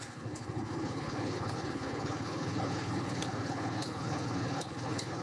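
The Viper Storm scooter's 139QMB four-stroke single-cylinder engine idling steadily just after starting, with several sharp clicks as the handlebar light switch is worked.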